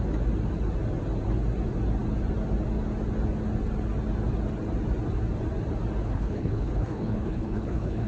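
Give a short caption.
Airbus A330 at takeoff heard from inside the cockpit: a steady, loud rumble of jet engines and rushing airflow with a constant low hum running under it.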